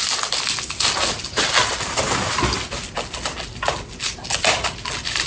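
Plastic wrap being pulled off and crinkled by hand: faint, scattered crackles, with a couple of sharper crinkles late on.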